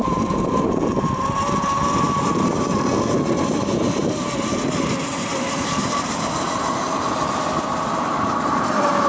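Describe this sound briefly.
A 1/10-scale RC crawler's brushed 55-turn electric motor and spur-and-pinion gears whine steadily, the pitch wavering with the throttle, while the tyres churn and crunch through loose gravel.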